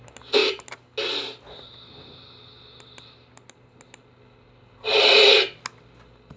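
Three short breathy noise bursts, like snorts or puffs of breath close to the microphone, about half a second, a second and five seconds in.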